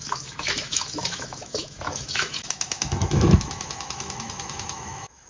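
Cooking wine poured into a wide pan of water holding an ostrich leg, splashing into the water. Partway through comes a fast run of even ticks with a low thump, and the sound cuts off a little before the end.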